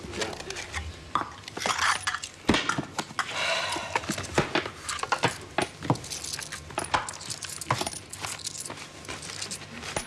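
Many light clicks, knocks and clatter of small hard objects being handled on a card table, with a stretch of denser rustling about three and a half seconds in.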